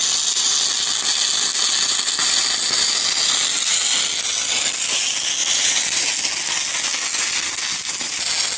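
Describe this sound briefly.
Stick-welding arc from a 1/8-inch 7018 electrode at about 115 amps, burning steadily with a continuous hiss as a fill pass is laid on thick-walled 2-inch schedule 160 pipe.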